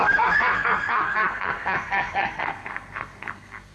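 A person laughing in a long run of even 'ha-ha' pulses, about five a second, dying away near the end.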